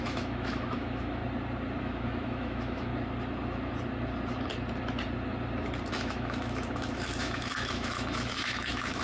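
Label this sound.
foil wrapper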